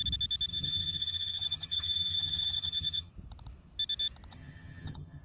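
Metal detecting pinpointer giving its rapid pulsing high-pitched buzz alarm against a clump of soil, the sign that it is right on a metal target (an iron object in the clump). The tone cuts off about three seconds in and comes back for a short burst a second later, over the low rustle of fingers crumbling dirt.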